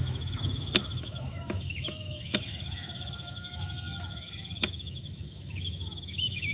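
Insects calling steadily in a fast, high, pulsing trill, over a low rumble of light wind on the microphone. A few sharp clicks are heard at intervals.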